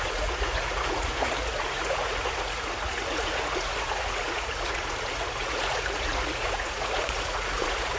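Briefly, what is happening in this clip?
Small shallow river running steadily over a riffle, a continuous even rush of water.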